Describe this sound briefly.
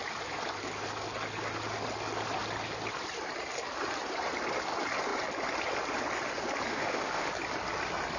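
Flash-flood water rushing and gurgling over stones and gravel in a rain-swollen wadi, a steady loud rush of water.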